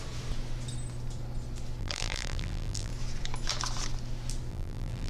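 Food-preparation handling noises: a few short rustling, scraping sounds over a steady low hum.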